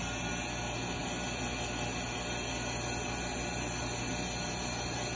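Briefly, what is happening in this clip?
A 3/4 hp, 3450 rpm bench grinder running steadily, with the small steel jaw parts of a pipe wrench held against its wheel. The sound shifts a few times as the part is pressed to the wheel and taken away.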